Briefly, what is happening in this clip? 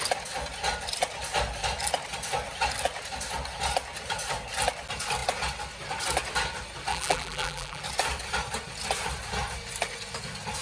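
Metal-forming machinery running with a dense, irregular clatter of metal clicks over a steady low rumble.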